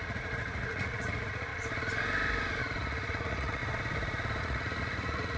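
A vehicle's engine and road noise, steady, heard while driving.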